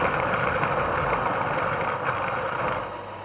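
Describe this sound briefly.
Niche Zero coffee grinder, with 63 mm conical steel burrs and a geared-down DC motor, grinding an 18 g dose of beans at an espresso setting. The grinding noise of the beans is louder than the quiet motor and runs steadily.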